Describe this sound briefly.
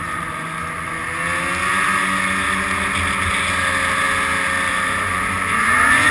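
Snowmobile engine running under way, its pitch rising and falling with the throttle.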